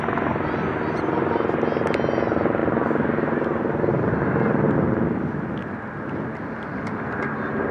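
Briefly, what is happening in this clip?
An aircraft engine droning overhead.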